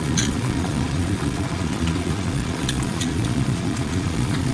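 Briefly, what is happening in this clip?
A pot of soup at a rolling boil, with many small bubble pops and clicks over a steady low hum.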